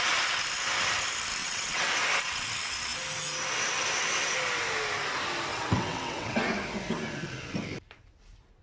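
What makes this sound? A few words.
angle grinder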